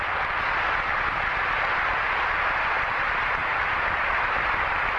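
A large audience applauding steadily, a dense wash of many hands clapping together.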